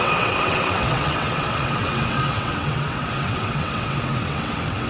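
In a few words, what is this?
ship engine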